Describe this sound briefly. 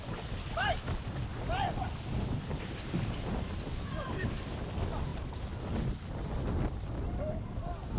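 Wind rumbling on the microphone over splashing water from outrigger canoe paddle strokes, with scattered short shouts from the crew.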